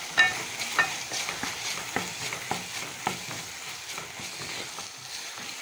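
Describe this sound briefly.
Beef, tomato and green pepper stew frying with a steady sizzle in a metal pot while a cooking spoon stirs and scrapes through it, with sharp, irregular knocks of the spoon against the pot.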